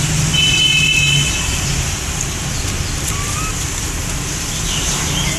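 Outdoor ambience: a steady low hum, with a brief high chirp about a second in and a few faint small calls later.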